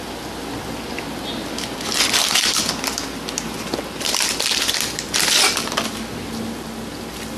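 Paper fast-food wrapper crinkling as it is handled, in one burst about two seconds in and a longer run of crinkles from about four to six seconds in.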